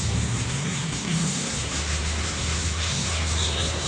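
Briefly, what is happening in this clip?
Hands and a wrench rubbing and scraping against metal and hoses in a cramped engine bay while working loose the two tight 10 mm bolts of a thermostat housing, with a few small clicks and a steady low hum underneath.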